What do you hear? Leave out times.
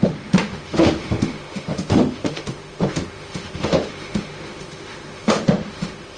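Inflated rubber balloon thumping as a kitten bats and pounces on it and it bounces against the carpet, wall and door.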